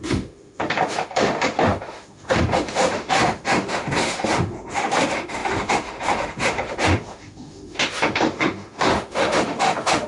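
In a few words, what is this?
hand tool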